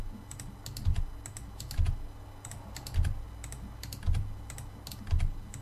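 Computer keyboard and mouse clicking: scattered quick clicks, with a duller thud about once a second, over a low steady hum.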